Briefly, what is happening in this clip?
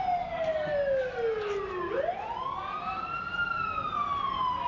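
Emergency vehicle siren wailing in a slow, repeating cycle: each sweep rises quickly in pitch.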